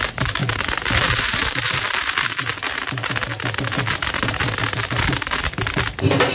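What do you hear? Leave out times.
Ground fireworks, spark fountains and crackling spark-throwers, going off: a dense crackle of small sharp pops over a hiss.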